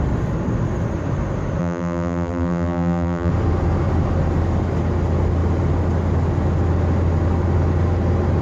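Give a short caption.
Cabin noise inside a moving Toyota Noah minivan: a steady low engine drone over road and tyre noise.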